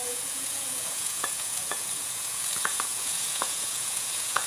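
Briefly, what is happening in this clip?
Onions sizzling steadily in oil in a grill pan.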